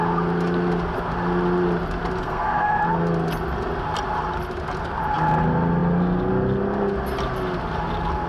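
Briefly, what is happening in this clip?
A car's engine, heard from inside the cabin, driven hard on a coned autocross course.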